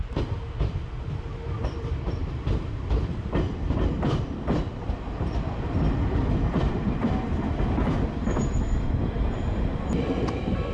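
Electric train passing close by: a low rumble with wheels clattering over rail joints in an uneven run of sharp clicks, and a brief high wheel squeal partway through.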